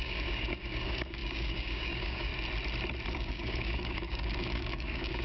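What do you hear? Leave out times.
Car driving fast on a dirt track, heard from a camera mounted on the outside of its body: steady, loud engine and road noise.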